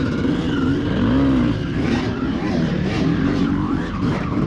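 Enduro dirt-bike engines revving, rising and falling in pitch several times.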